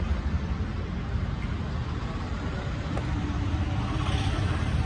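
Steady road traffic noise from passing vehicles, heaviest in the low pitches, with a faint click about three seconds in.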